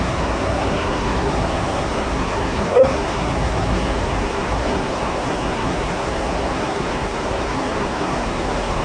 burg/wupper, mühlendamm: wehr - the city, the country & me: weir
weir of the formerly "kameralmühle", barking dog
the city, the country & me: july 24, 2012